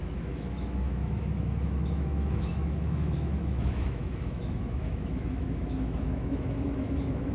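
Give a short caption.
Inside a moving city bus.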